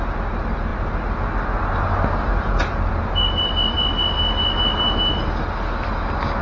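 Inside a moving OCTA city bus: steady engine and road rumble. About three seconds in, a single high steady beep sounds for about two seconds.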